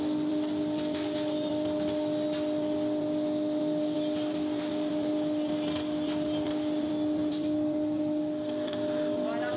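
CNC router spindle running with a steady whine as the bit carves a wooden bed panel, over the rushing noise of the cut and the dust extraction.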